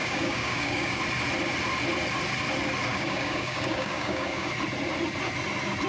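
Flashforge Dreamer 3D printer running mid-print: a steady whir of its fans and stepper motors as the print head moves over the bed.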